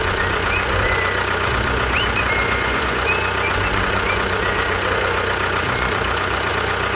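Motor of a home-made mini tractor running steadily with a low, even rumble. It cuts off suddenly near the end.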